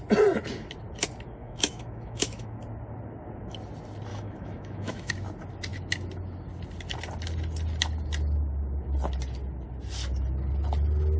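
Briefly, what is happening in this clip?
Hand trowel scraping over wet cement in separate strokes, smoothing and finishing a ramp's surface.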